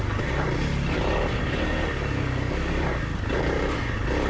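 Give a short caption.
Kawasaki KLX300R dirt bike's single-cylinder four-stroke engine running steadily while riding down a rocky singletrack, with gravel crunching and clattering under the tyres.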